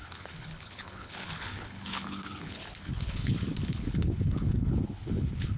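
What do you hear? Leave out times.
Leaves and twigs of a caimito (star apple) tree rustling, crackling and snapping against a handheld phone as a climber reaches through the branches for fruit.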